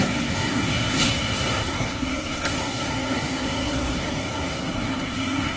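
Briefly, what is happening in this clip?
Cleaver scraping and tapping against a wooden chopping board as food is peeled and cut: scattered sharp knocks.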